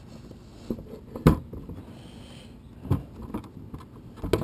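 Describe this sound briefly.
Rear seat cowl of a Suzuki M109R being pushed and wiggled onto the tail section: scattered clicks and knocks of the cowl against the bike.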